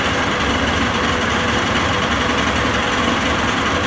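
Steady low engine-like rumble under an even hiss, with no clear change.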